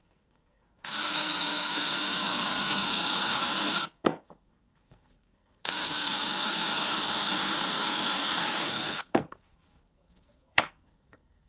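Cordless drill boring pilot holes into a pine board through the screw holes of a pipe-clamp fixture: two steady runs of about three seconds each, with a few light clicks between and after.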